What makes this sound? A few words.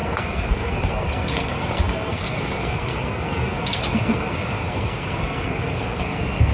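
climbing gear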